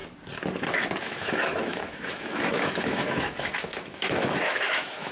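Cardboard shipping box being opened by hand: irregular scraping and rustling with short crackles and clicks.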